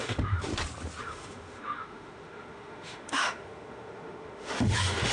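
Shrill, harsh animal squawks, a short one just before the middle and a louder, longer one near the end, with a couple of soft knocks about half a second in.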